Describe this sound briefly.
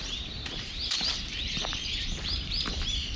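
Many small birds chirping rapidly together, with footsteps on a path of dry fallen leaves at a walking pace.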